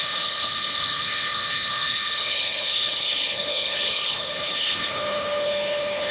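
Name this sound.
table saw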